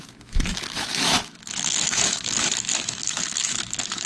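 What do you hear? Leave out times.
Clear plastic packaging bag crinkling and rustling as it is handled and pulled off a USB cable. The crinkling comes in two long spells, with a quieter stretch of light clicks and handling between them.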